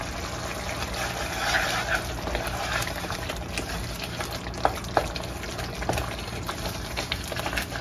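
Wooden spoon stirring a simmering tomato sauce in a nonstick pan, the sauce bubbling softly, with a few light taps of the spoon against the pan about halfway through and near the end.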